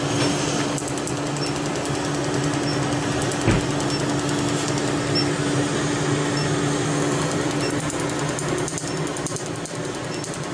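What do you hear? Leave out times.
Q-switched tattoo-removal laser firing rapid repeated pulses, a fast, steady snapping over a steady hum.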